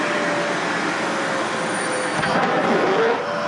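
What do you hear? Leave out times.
SHARP EC-KP7F-A vacuum cleaner running with a polyester floral skirt drawn into its open hose pipe. The motor whine dips and recovers several times as the fabric chokes the airflow.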